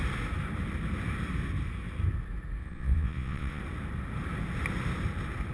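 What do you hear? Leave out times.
Steady wind noise from air rushing over an action camera's microphone in paragliding flight, swelling and easing slightly.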